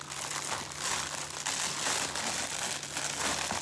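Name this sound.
plastic bag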